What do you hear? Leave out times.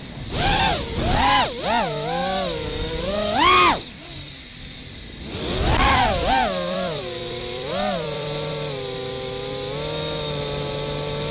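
Brushless motors and propellers of an FPV quadcopter with 2207 Butterflight motors, whining with a pitch that jumps up and down sharply as the throttle is punched and chopped.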